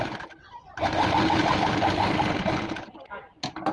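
Sewing machine running in a short burst of about two seconds, stitching a seam through fabric with an even, rapid stitch rhythm. A few sharp clicks follow near the end.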